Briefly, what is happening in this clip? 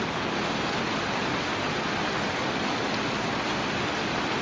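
Heavy rain falling steadily: an even, unbroken hiss of rainfall.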